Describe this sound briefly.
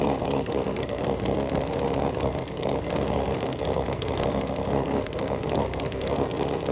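Junior dragster's single-cylinder engine idling steadily at close range, with quick, even firing pulses.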